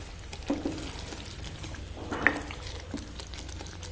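Wooden spatula stirring thick dal in a pan, with a few soft knocks against the pan about a second in, midway and near three seconds, over a low steady hum.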